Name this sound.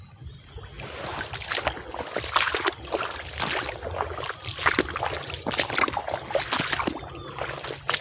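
footsteps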